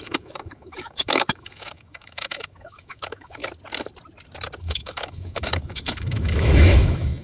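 Metal tools and bolts clinking and tapping as a part is fitted and tightened with a spanner on a small go-kart engine: scattered sharp clicks, one louder about one and a half seconds in and a cluster towards the end. A brief rumbling swell of noise comes near the end.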